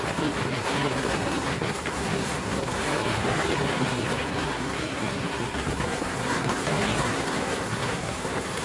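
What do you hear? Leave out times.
Steady rushing noise of wind buffeting the microphone while being pulled at speed over the ice behind two sled huskies.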